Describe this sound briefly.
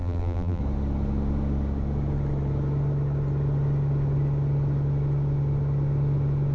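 Truck engine running steadily while driving, heard from inside the cab with road noise underneath.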